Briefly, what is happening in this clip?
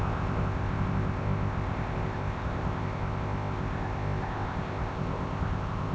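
Steady car road noise, heard from inside the cabin while driving through a road tunnel: a constant low rumble of tyres and engine with a hiss above it.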